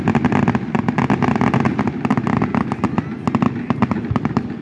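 Aerial fireworks crackling: a dense, irregular run of sharp pops from a burst of crackling stars, dying away near the end.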